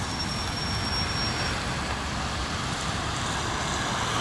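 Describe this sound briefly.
Road traffic: vehicle engines running steadily at low speed.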